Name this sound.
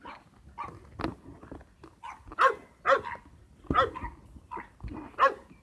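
dog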